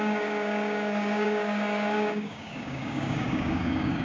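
The RTU pseudo-adiabatic turbocharged 2.5-litre five-cylinder engine running on an engine dyno, holding a steady note. About two and a half seconds in, the sound drops, leaving a lower rumble and a high whistle that falls slowly in pitch.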